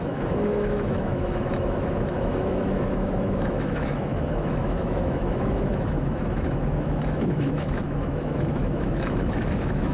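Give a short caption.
Steady vehicle engine and road noise running throughout, with a few faint ticks or knocks and no single big crash impact.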